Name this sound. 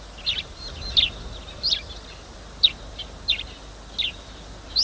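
animal call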